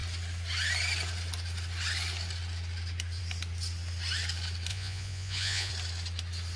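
Electric drive motors and gears of a DEERC DE45 RC rock crawler whining in repeated short bursts, each rising briefly in pitch as the throttle is applied, while it drives over paving tiles. A steady low hum sits underneath.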